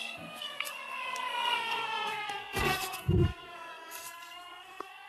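A siren wailing, one long tone with many overtones that slowly falls and then rises in pitch. A click comes at the very start, and two heavy thumps fall a little past halfway, the second the loudest.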